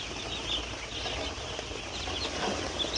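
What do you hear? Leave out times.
A brooding flock of some three thousand two-day-old chicks peeping, a dense, unbroken chorus of short, high, overlapping chirps.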